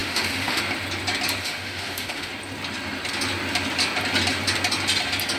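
Olive pitting machine running: a steady low hum with fast, irregular clicking and rattling from its turning drum of pitting needles and olive cups.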